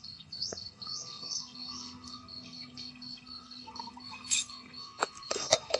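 A small bird chirping repeatedly, short rising chirps about two or three a second, over a steady high whine. A few sharp clicks and knocks near the end.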